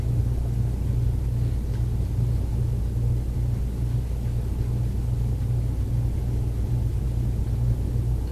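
Steady low hum with a regular faint pulsing in it, and a small knock about half a second in.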